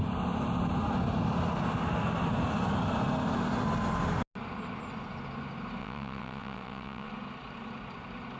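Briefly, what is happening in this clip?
Stadler Regio-Shuttle diesel railcars running in slowly, their underfloor diesel engines droning low with steady rail noise.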